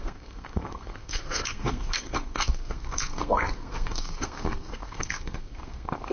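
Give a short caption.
Close-miked chewing and wet mouth sounds of a man eating chicken biryani by hand: a continuous run of quick, irregular smacks and clicks.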